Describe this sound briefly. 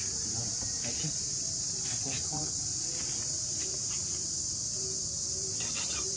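Steady high-pitched drone of an insect chorus, unbroken throughout.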